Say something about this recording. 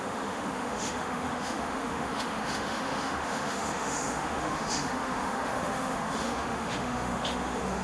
Ambience RUC Car-Park Afternoon Birds Distant Traffic Pass-by Motorbike External Air Suburban daytime
Ambient recording of a car park in a suburban neighbourhood, close to a main road in Johannesburg South Africa.
You can hear mainly birds and distant traffic, including one rather loud motorbike pass-by.
Recorded with the internal mics on a Tascam DR-07 and very slightly cleaned up in iZotope RX.
Ambience, Car-alarm, Car-Park, daytime, Distant-Traffic, External, Motorbike, Pass-by, Suburban